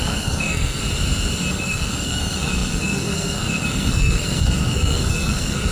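Outdoor ambience: a steady low rumble under an insect's high, thin note that sounds in short stretches repeating every second or so.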